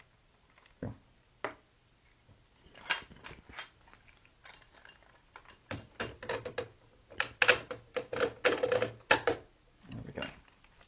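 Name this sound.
aerial parts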